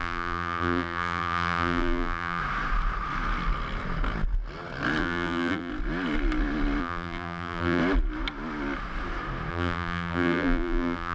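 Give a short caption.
Motocross bike engine heard onboard, revving up and down over and over as the rider accelerates and backs off through the corners and straights, over a steady rushing noise. The sound drops out sharply for an instant a few times.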